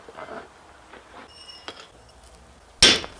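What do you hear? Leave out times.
Blacksmith's hammer striking hot steel on an anvil, each blow ringing.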